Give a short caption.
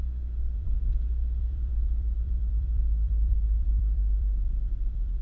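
Car driving: a steady low engine and road rumble.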